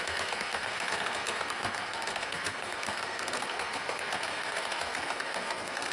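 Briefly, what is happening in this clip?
Bachmann OO gauge Class 90 model locomotive and its coaches running along model railway track: a steady whirring rush of motor and wheels with dense rapid clicking, swelling as the train nears.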